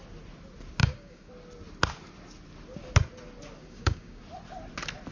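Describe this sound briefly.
Volleyball being struck back and forth by hand and forearm in a long rally on a sand court.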